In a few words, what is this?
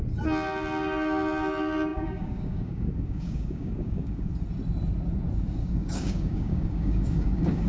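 train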